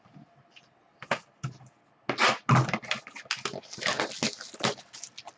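Baseball trading cards handled on a tabletop: a run of quick clicks and rustles as cards are set down on a stack and picked up again, busiest from about two seconds in.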